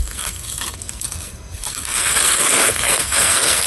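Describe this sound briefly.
Rustling and crunching in dry grass and fallen leaves as someone moves on the bank, coming in a few short bursts with quiet stretches between.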